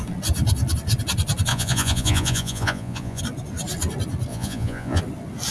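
Red wax crayon scribbling on a paper plate: a quick, even run of short back-and-forth strokes for the first three seconds, then fewer, scattered strokes.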